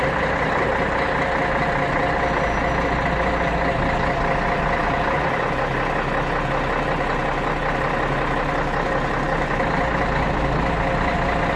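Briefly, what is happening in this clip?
Scania DSC 11.71 six-cylinder turbodiesel engine of a 1997 Scania CN113CLL city bus, heard from inside the rear of the passenger cabin. It runs steadily.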